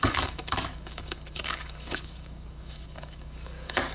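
An oracle card deck shuffled by hand: a quick run of crisp card clicks and flicks in the first second, a quieter stretch of faint ticks, then another sharp click near the end.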